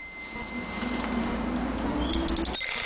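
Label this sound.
clock bell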